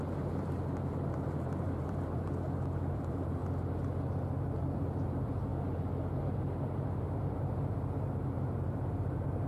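Steady low drone of a K130 Braunschweig-class corvette's machinery as the ship passes, an even hum with a rushing noise over it.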